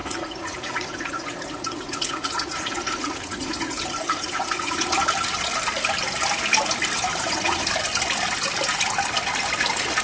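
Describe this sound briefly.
New Petite Sirah wine trickling and dripping out of a cider press into a bucket as the fermented grapes are gently pressed.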